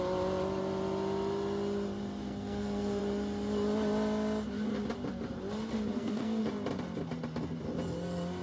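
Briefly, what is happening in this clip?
Hillman Avenger race car's four-cylinder engine heard from inside the car under hard acceleration.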